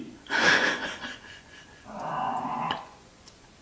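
A woman's breathing as she pauses in thought: a sharp breath about half a second in, then a softer, longer breath out around two seconds in, with no clear words.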